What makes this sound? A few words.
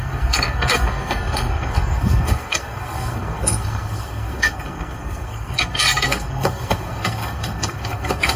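bolts and tools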